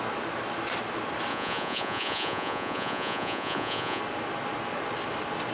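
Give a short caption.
Fillet knife skinning a Rio Grande cichlid fillet: short scraping strokes of the blade working between the tough skin and the cutting board.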